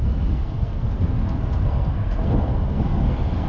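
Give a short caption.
Steady road and engine noise of a car driving, a low rumble with a faint engine hum now and then.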